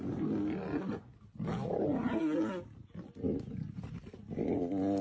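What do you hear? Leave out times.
Lions roaring and snarling in a fight.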